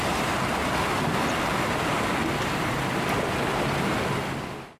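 Steady rush of wind and sea water, with a low rumble underneath, fading out just before the end.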